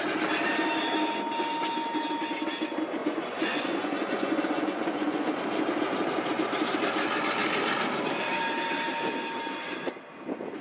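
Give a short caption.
An EMD SW1500 switcher locomotive's diesel engine runs as it and its freight cars roll past on the track.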